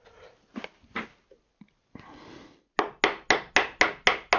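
Mallet blows on a wood chisel chopping waste from a joint. Two lighter strikes about a second in, then a quick even run of eight sharp blows, about four a second, near the end.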